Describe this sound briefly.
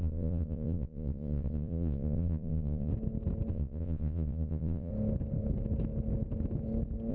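Car engine heard from inside the cabin while driven round a racetrack, its note climbing under acceleration and dropping back several times, over a loud low rumble.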